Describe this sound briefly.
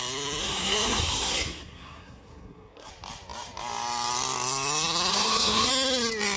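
Two-stroke petrol engine of a 1/5-scale Baja 5T RC truck, revving up and down over and over as it is driven hard on grass.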